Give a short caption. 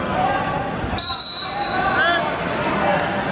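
Voices of spectators and coaches echoing in a large gymnasium, with several short, shrill referee's whistle blasts; the first two are the loudest.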